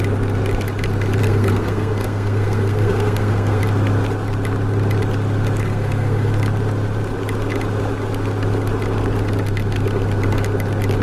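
Honda Gold Wing GL1800's flat-six engine running at a steady cruise, a low even drone under wind and wet-road noise.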